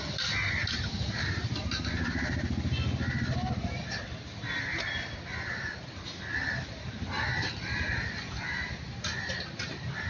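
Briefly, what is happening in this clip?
Birds calling over and over in short, harsh calls.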